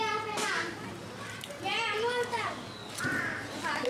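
Children's voices calling and shouting: a long call at the start, another around two seconds in, and a shorter one after three seconds.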